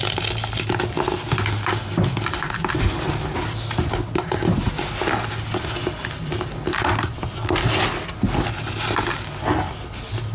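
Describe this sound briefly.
Dried, hardened baking soda clumps crunching and crumbling as they are squeezed and broken apart by hand, with frequent sharp cracks through a steady crackle.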